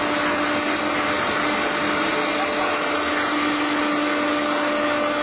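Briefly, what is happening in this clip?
Horizontal baler running.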